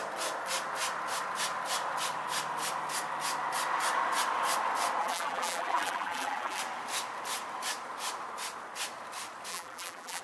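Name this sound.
spray bottle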